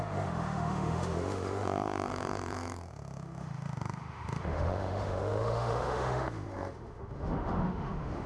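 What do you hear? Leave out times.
Dirt bike engine revving up and falling back again and again under the throttle.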